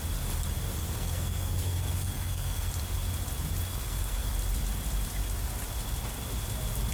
Sound effects > Animals
020525 2240 ermesinde grilos telefone 011
Friday, May 2nd Around 10:40 pm In Ermesinde Rainy ambiance with crickets in the background (ss-n, fx-n) Cell phone microphone Recorded outdoors, far from the sound source 020525_2240_ermesinde_crickets_telephone_01